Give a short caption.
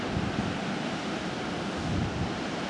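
Ocean surf breaking steadily, with wind on the microphone and a couple of brief low wind thumps.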